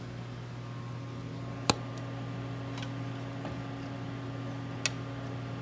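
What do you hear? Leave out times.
Battery charger humming steadily, powering a rust-removal bath, with a few sharp clicks.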